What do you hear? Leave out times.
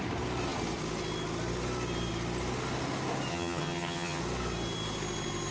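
Wheel loader's diesel engine running steadily as the machine works against a shop wall during demolition.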